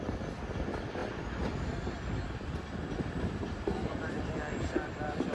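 Passenger train coach running at speed, heard from an open doorway: steady rumble and rushing noise with the clickety-clack of wheels over rail joints.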